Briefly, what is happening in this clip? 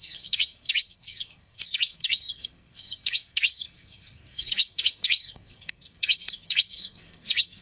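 Bar-winged prinia (ciblek) calling repeatedly: quick runs of sharp, high chirps coming in bursts, one after another.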